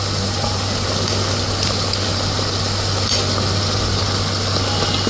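Water boiling in a steel steamer on a gas stove, a steady low hum and hiss. A few faint clinks of a steel ladle against the steel steaming cups as dhokla batter is spooned in, the clearest about three seconds in.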